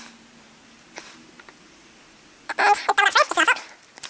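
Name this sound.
pet animal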